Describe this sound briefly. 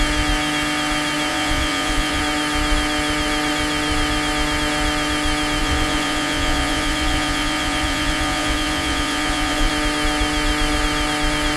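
Steady electrical hum made of several constant tones, over a faint, uneven low rumble.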